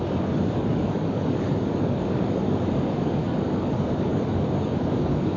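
Steady rushing wind mixed with a low hum of distant road traffic, even throughout, with no single passing vehicle standing out.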